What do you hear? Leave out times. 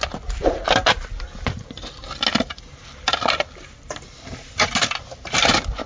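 Shovel digging into stony soil.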